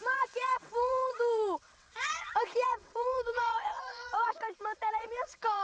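Children shouting and squealing without words, in a string of high-pitched calls, some of them long and held.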